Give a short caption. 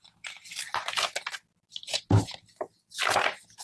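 Paper crinkling and tearing as stickers are peeled from a sticker book page, in a few short bursts.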